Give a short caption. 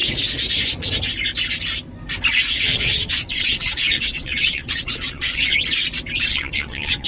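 Budgerigars warbling and chattering in long, dense bouts.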